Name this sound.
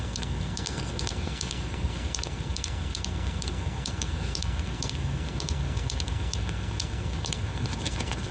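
plastic lid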